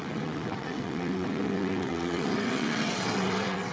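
Street traffic with one motor vehicle's engine drone swelling about a second in, its pitch dipping and then rising. A single click comes just before the engine swells.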